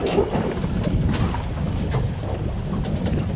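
Wind buffeting the microphone over the steady rumble of a boat at sea, with a few faint clicks.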